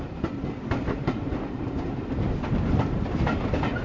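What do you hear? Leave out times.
Railway carriage running at speed, heard at an open window: wheels clattering over the rail joints with wind rush.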